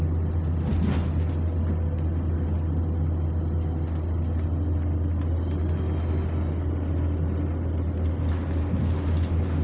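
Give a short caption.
Steady loud drone of a London bus's engine and cooling fan, heard from inside the passenger saloon, with a strong low hum under it. A faint high whine rises and falls a few times over it.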